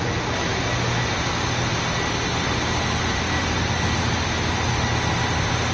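Train pulling slowly into a station platform: a steady hum and hiss, with a thin high tone held throughout.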